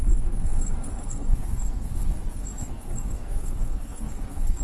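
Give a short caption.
Jeep's engine and tyres in a low, uneven rumble under load as it tows a stuck car through soft sand on a recovery strap.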